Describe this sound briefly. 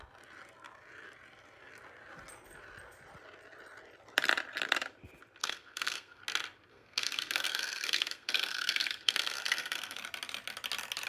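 Marbles rolling and clattering through a plastic marble run's tubes and chutes.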